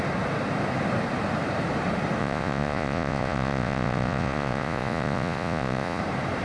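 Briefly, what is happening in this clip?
Flooded creek running high and fast with muddy monsoon runoff: a steady, unbroken rush of water.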